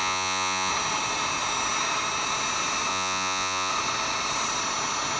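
Wagner heat gun running steadily, blowing hot air to shrink adhesive-lined heat-shrink tubing over crimped wire connectors.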